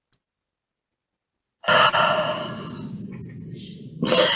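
A woman's long audible sigh, starting suddenly about two seconds in and trailing off, followed by a quick breath in near the end.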